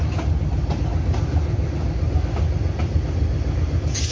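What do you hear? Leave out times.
Loaded railway tank wagons of a freight train rolling slowly past close by: a steady low rumble of wheels on rail, broken by frequent clanks and clicks.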